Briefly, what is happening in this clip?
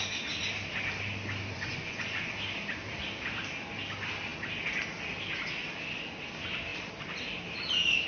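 Birds chirping steadily.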